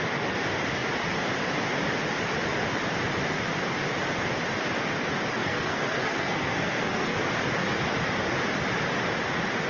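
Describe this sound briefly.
Musi River floodwater rushing and churning in fast whitewater, a steady unbroken rush of water.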